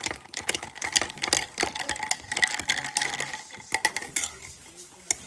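A metal table knife stirring an iced drink in a glass mug, clinking quickly and unevenly against the glass and the ice cubes. The clinking trails off near the end.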